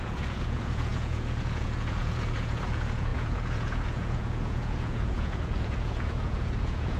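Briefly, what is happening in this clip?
Jeep engine running steadily at low trail speed, with scattered clicks and knocks from the tyres and body over a rough dirt trail.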